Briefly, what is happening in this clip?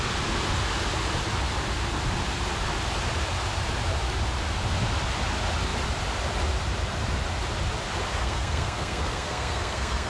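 Waterfall pouring into a rock plunge pool: a steady rush of falling water.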